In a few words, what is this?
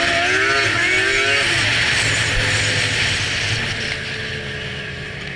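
snowmobile engine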